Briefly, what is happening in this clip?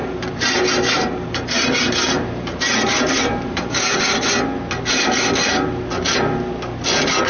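Hand file being stroked across the teeth of a sawmill band blade to sharpen them.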